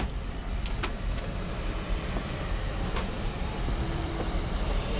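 Steady airliner cabin noise, a low rumble and hiss from the ventilation and aircraft systems, with a few sharp clicks, the strongest about a fifth of a second in and others near one second and three seconds in.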